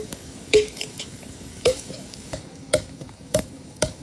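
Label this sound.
knife chopping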